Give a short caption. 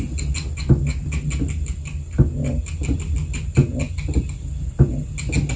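Spinning wheel being treadled while plying yarn.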